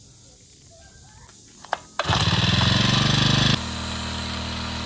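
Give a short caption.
Small four-stroke portable power sprayer running while its spray gun sends out a fine mist.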